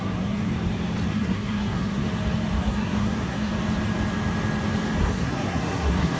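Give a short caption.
Street traffic noise.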